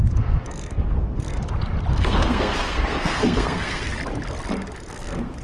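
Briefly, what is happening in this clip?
Wind buffeting the microphone on a small boat at sea, a heavy unsteady rumble.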